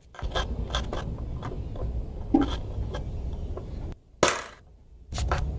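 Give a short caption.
Hammer blows on a flat screwdriver braced against a blender's worn drive coupling (pinion), knocking it round to unscrew it from the base.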